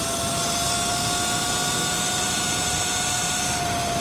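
Sur-Ron electric dirt bike accelerating hard at highway speed: a steady high whine from its electric motor and BAC4000 controller over loud wind rush.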